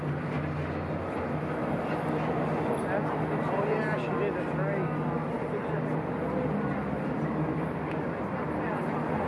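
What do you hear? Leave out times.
Street traffic noise from passing vehicles.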